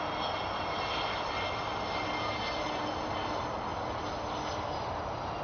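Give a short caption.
Jet engines of a Boeing 727-200 landing: a steady rush with a high whine of the three rear-mounted turbofans as the jet flares and touches down.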